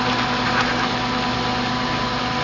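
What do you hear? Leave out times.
Pork kaldereta sauce simmering and sizzling in a frying pan while a wooden spatula stirs the meat and vegetables, with a few sharp clicks of the spatula against the pan. A steady hum runs underneath.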